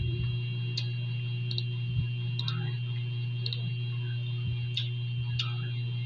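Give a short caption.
Chewing and small mouth clicks while eating, a dozen or so irregular soft ticks over a steady low hum.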